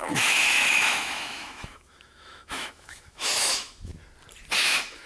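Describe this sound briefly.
A man breathing hard and forcefully through heavy kettlebell clean-and-press reps with a 28 kg kettlebell.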